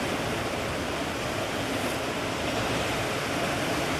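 A loud, steady rushing noise with no pitched sound in it, which cuts off suddenly near the end.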